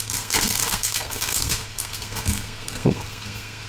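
Foil wrapper of a Topps Chrome baseball card pack crinkling as hands pull it open. It is loudest in the first second or two, then fainter, with a couple of soft knocks near the end.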